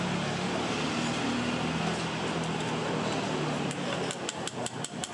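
Restaurant background noise, steady, with a quick run of about ten sharp knocks starting about four seconds in and lasting about a second and a half.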